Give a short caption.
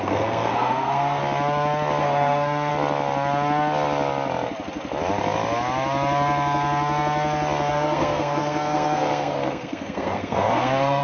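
Engine-driven circular sawmill ripping waru (sea hibiscus) planks.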